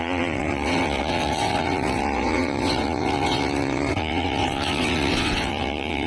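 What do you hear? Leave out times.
Backpack brush cutter engine running at high speed while its blade cuts through grass and weeds; the engine note wavers up and down as the blade bites and is swung back and forth.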